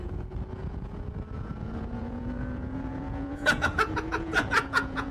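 Yamaha YZF-R1 sportbike's inline-four engine pulling hard, its pitch climbing steadily with a small drop about four and a half seconds in, over a rush of wind and road noise.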